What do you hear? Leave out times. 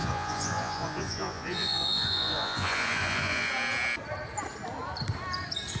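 A basketball bouncing on a hardwood gym floor during play, with indistinct voices of players and spectators calling out throughout. A few short high squeaks of sneakers on the floor.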